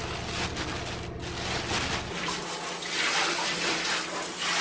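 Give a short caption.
Water spraying from a handheld showerhead into a bathtub, rinsing it out in two stretches with a pause between, over a steady low hum. One sharp knock sounds during the pause.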